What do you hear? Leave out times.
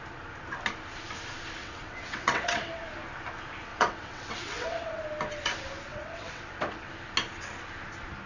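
Metal spatula stirring chicken in a thick masala in a stainless steel pan.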